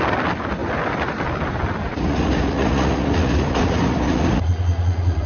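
Train noise: the steady rushing rumble of a moving train, then an abrupt change about four seconds in to a low, rhythmic throb.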